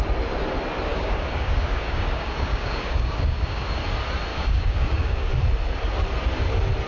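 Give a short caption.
Jet airliner engines running: a low, continuous rumble that swells and fades, with a faint steady high whine above it.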